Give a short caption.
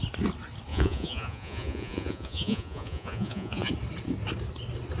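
Low rumble of wind and handling on a handheld microphone during an outdoor dog walk.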